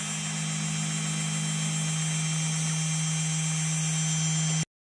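Desktop CNC router's spindle motor running with a steady hum and a high hiss as it cuts the outline of a Mylar stencil sheet. The sound stops abruptly near the end.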